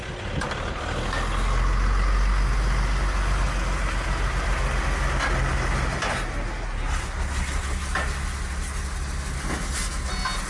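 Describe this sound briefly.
Heavy truck diesel engine idling steadily.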